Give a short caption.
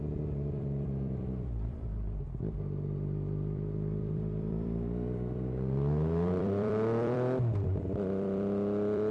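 Yamaha MT-09's three-cylinder engine through an Akrapovič exhaust, heard from the rider's seat.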